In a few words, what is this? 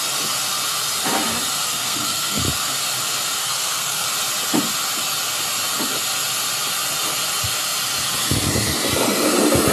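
steam locomotive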